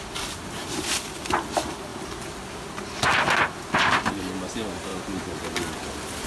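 Bee smoker puffing into an opened beehive: a few short breathy puffs close together about halfway through.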